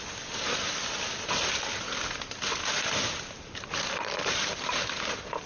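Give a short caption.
Footsteps rustling and crackling through dry leaves and forest undergrowth, uneven and growing busier.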